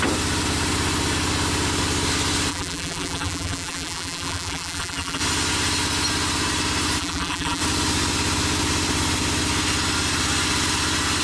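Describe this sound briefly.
Large vertical band saw running steadily with a low, even machine drone.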